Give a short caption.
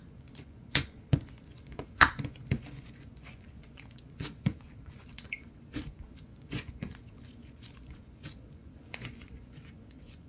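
Glossy slime squished, poked and stretched by hand, giving off irregular sharp pops and clicks.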